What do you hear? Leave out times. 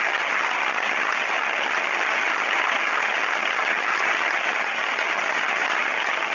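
A large audience applauding: dense, steady clapping that keeps an even level without pause.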